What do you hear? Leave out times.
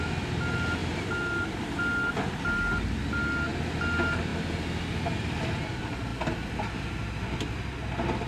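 Heavy construction machine's reversing alarm beeping steadily over the running diesel engines of a wheel loader and dump truck.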